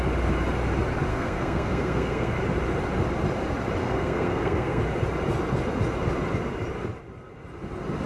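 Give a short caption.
A passenger train passing close by.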